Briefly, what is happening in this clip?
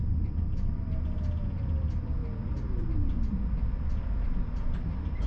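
Siemens Combino tram running on street track, heard from inside the driver's cab: a steady low rumble from the wheels and drive.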